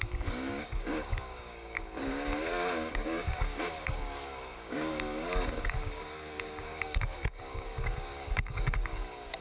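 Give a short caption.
GasGas dirt bike engine revving up and falling back again and again as the rider works the throttle through a rough trail. A few sharp knocks are heard along the way.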